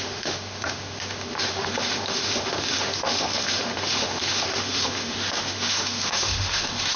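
A spoon beating thick wheat-flour batter in a plastic bowl to break up lumps. It makes irregular quick clicks and taps against the bowl, over a steady low hum.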